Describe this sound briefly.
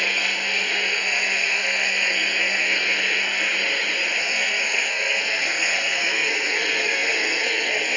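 Steady hiss of a Soko G-2 Galeb's Rolls-Royce Viper turbojet and rushing airflow, heard inside the cockpit in flight.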